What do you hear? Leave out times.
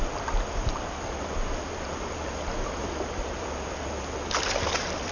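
River water running steadily, with intermittent short splashes.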